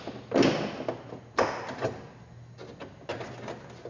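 Knocks and thuds of a fiberglass race fairing panel being pushed into position on the motorcycle: a sharp knock about half a second in, another a second later, then a few lighter taps.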